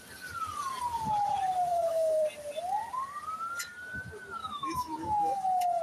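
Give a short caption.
A vehicle siren wailing on a slow cycle: each wail rises quickly.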